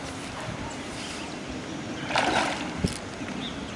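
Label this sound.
fish splash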